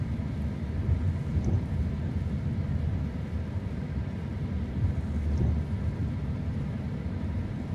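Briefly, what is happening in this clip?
Car driving on the road.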